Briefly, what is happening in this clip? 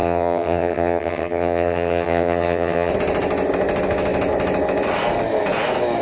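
Stihl MS 070 chainsaw, a big single-cylinder two-stroke, running loud and steady with the throttle blipped so its pitch rises and falls.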